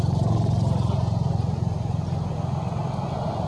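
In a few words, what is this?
vehicle engine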